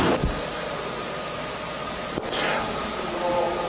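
Steady loud hiss, with a short rustling burst at the start and another about two and a half seconds in, and a faint, distant voice near the end.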